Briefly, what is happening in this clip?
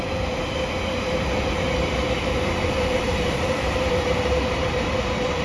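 A train running on the rails.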